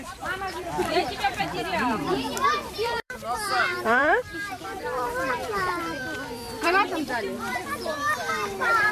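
A crowd of children shouting and chattering at play, many high voices overlapping, with adults' voices among them. The sound drops out for an instant just under three and a half seconds in.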